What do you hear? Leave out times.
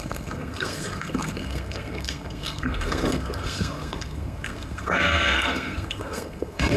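Two people chewing and biting into big steamed chicken momos and spicy black bean noodles, eaten by hand close to the microphone: a steady run of short mouth clicks and smacks.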